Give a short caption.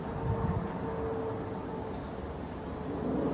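Twin-engine Boeing 777 airliner passing low overhead on landing approach with gear down.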